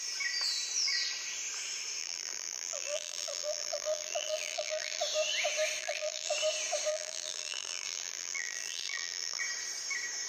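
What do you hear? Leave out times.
Birds calling: several overlapping calls.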